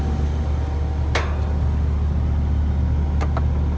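Steady low machine hum, with one sharp click about a second in and two fainter quick clicks near the end.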